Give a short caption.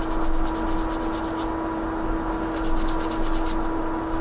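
Cleaning wipe scrubbed back and forth over a freshly reballed Samsung Exynos 8890 chip to clean off flux, in several runs of quick scratchy rubbing strokes.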